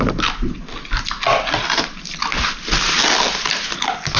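Plastic food container and its plastic lid being handled: a run of light clicks and crinkly plastic rustling, with a sharper click near the end.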